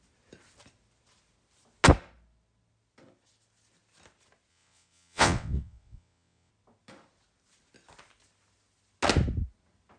pancakes being dropped onto a plate from around one meter distance, could be used as a punch sound